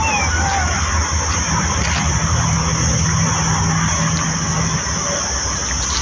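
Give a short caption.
Steady, faint, high-pitched insect buzz.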